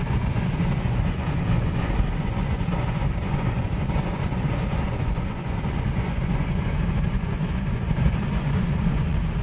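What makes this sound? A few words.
car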